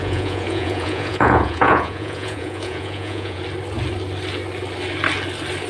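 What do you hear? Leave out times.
Chopped tomato emptied from a bowl into a pan of frying capsicum.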